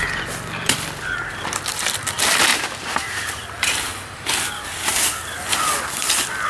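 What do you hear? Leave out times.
A billhook hacking at the base of cassava stems and the soil.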